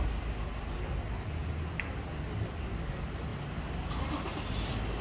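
Street traffic: a motor vehicle's engine running steadily close by, a low rumble with road noise, and a rise in hiss about four seconds in as traffic passes.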